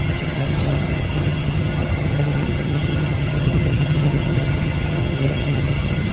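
City street ambience: a steady low rumble of traffic, with faint steady high-pitched tones running through it.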